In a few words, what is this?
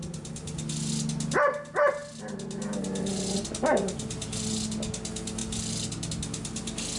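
dog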